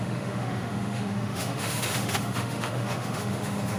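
Salmon fillets simmering in coconut-milk sauce in a grill pan, giving scattered small crackles and pops over a steady low hum.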